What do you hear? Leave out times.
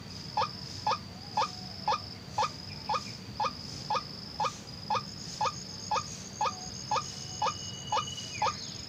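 White-breasted waterhen (kareo) call.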